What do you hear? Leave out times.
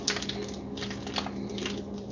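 Plastic piping bag crinkling in scattered small clicks as it is squeezed and twisted by hand to work the cream cheese filling down toward the tip, over a steady low hum.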